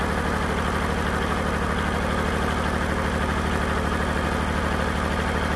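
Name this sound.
tractor engine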